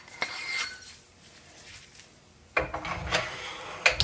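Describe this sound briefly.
Steel tool-rest parts of a 2x72 belt grinder handled, metal on metal.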